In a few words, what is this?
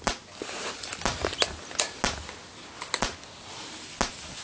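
test pulse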